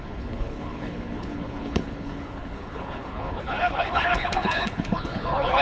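Football pitch sounds: quiet at first with a single sharp knock about one and a half seconds in, then from about three and a half seconds in young players' voices calling out across the pitch, louder toward the end.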